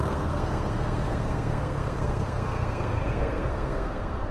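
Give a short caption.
Motorcycle ride in city traffic: the bike's engine running with steady road and wind noise, a continuous low rumble with no distinct events.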